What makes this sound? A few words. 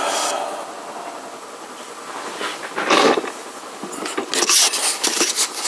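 handling noise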